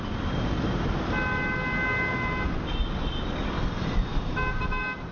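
Road traffic rumbling steadily, with car horns sounding: one held for about a second and a half, a short higher toot, then a few quick broken toots near the end.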